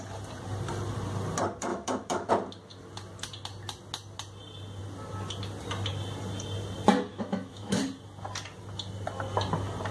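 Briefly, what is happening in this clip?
Metal utensils clinking and knocking against a steel frying pan of hot oil while boondi is fried.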